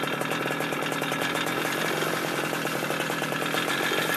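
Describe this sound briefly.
Paramotor engine and propeller running at low throttle with a fast pulse.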